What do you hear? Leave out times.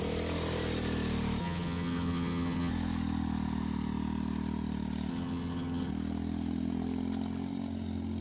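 Small engine of a homemade two-wheel-drive motorcycle running under load as it pushes through shallow water, its pitch rising and falling with the throttle.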